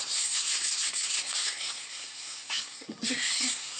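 Paper towel rubbing and wiping across a workbench top in quick, uneven scrubbing strokes.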